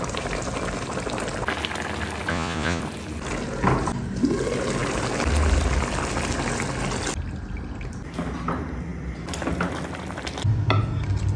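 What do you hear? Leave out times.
Chili sauce sizzling and simmering in a pan as ingredients are dropped in and stirred with a spatula, with scattered clicks and knocks of the utensil against the pan. The sound changes abruptly a few times.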